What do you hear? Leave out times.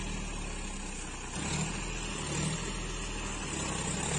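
John Deere 5105 tractor's three-cylinder diesel engine working hard under load, hauling a fully loaded trailer through mud.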